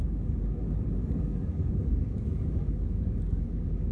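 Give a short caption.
Jet airliner on its takeoff run, heard inside the passenger cabin: a loud, steady low rumble from the engines at takeoff power and the run down the runway.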